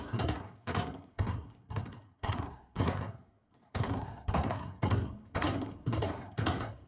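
Sampled solo double bass hits from the 8Dio CASE Strings library, played as a run of sharp, low-pitched percussive strikes about two a second. Each strike dies away quickly, with a ruler-like snap.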